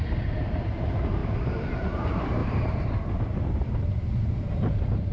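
Roller coaster train rolling along its track: a steady, loud low rumble of the wheels, mixed with wind on the microphone. A faint high squeal runs through roughly the first half.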